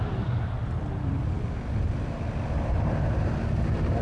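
Extra 300L aerobatic plane's six-cylinder Lycoming engine and propeller heard from a distance as a low, steady rumble, growing somewhat louder about three seconds in.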